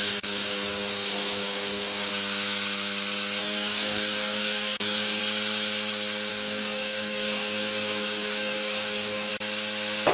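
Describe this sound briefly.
Small 49cc petrol engine running steadily while driving a propeller on a long shaft.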